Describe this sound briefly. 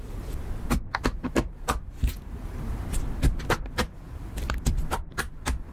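Clear slime streaked with red lipstick being stretched, folded and squeezed by hand: irregular sticky clicks, pops and crackles, some in quick clusters.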